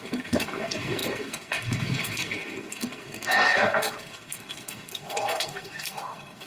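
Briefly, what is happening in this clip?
Plastic spatula scraping and clicking against a nonstick skillet.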